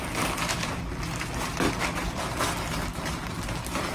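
Clear plastic packaging bag crinkling and rustling as a folded hoodie is pulled out of it, with one sharp click a little under two seconds in.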